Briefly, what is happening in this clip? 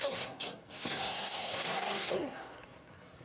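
Handheld power tool worked against the steel of a VW Westfalia sales flap in two short bursts.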